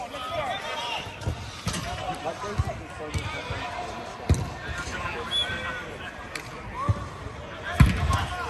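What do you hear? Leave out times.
A football being kicked and struck on an artificial pitch.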